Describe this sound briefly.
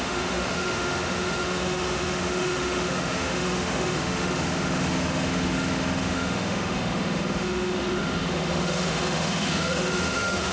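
FMC LMD2000 deicer truck's machinery running steadily.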